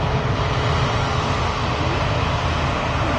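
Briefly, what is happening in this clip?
Airbus A350-900's Rolls-Royce Trent XWB turbofans running at low taxi power as the airliner taxis, a steady jet engine rumble and hum.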